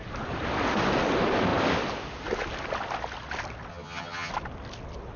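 A small Mediterranean wave breaking and washing up the pebbly shore, swelling to a loud hiss about half a second in and dying away a second later. Scattered short clicks follow over the softer wash of the sea.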